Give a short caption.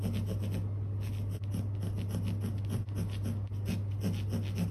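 Faber-Castell 9000 graphite pencil scratching on canvas in quick, short, repeated strokes while drawing block lettering.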